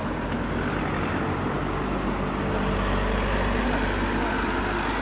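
A motor vehicle's engine running at a steady pitch, growing louder to a peak a little past the middle and then fading, over street noise.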